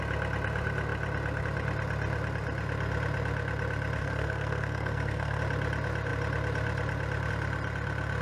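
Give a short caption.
Husqvarna FS6600D concrete saw's John Deere four-cylinder turbo diesel engine running steadily at idle.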